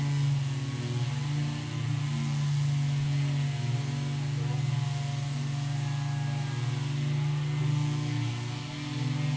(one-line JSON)
{"title": "Kiekrz, at Kierskie lake, marina - boat sanding", "date": "2012-05-01 14:15:00", "description": "two man a kid sanding a small boat with electric grinders, the hull resonating, making wonderful, deep drones.", "latitude": "52.47", "longitude": "16.77", "altitude": "77", "timezone": "Europe/Warsaw"}